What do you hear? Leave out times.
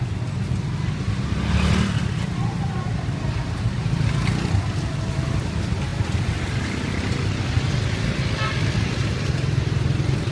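Street traffic ambience: a steady rumble of passing road vehicles.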